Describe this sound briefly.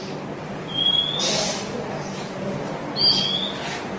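Bird chirping.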